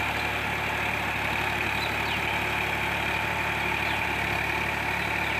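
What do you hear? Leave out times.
Preet 4549 tractor's diesel engine running steadily under load, pulling a 5½-ft rotavator that churns a flooded paddy field.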